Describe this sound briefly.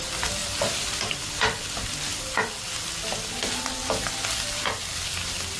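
Rice being stir-fried in a hot oiled pan with egg, bacon and char siu: a steady sizzle, with a spatula scraping and knocking against the pan many times at an irregular pace as the rice clumps are broken up.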